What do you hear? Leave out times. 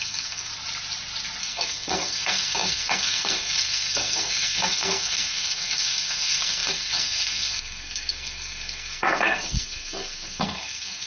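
Sliced onions, curry leaves and green chillies sizzling in oil in a metal kadai while being sautéed, with a metal spoon repeatedly scraping and clinking against the pan.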